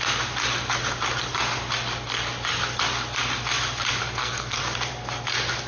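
Hand-twisted salt grinder milling pink Himalayan sea salt crystals, a regular series of dry clicks at about three a second.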